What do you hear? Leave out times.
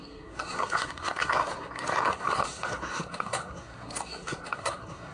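Small cardboard box of Meiji Apollo strawberry chocolates handled and tipped to shake pieces out into a palm.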